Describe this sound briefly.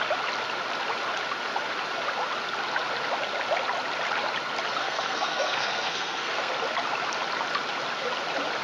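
Running stream water trickling and splashing.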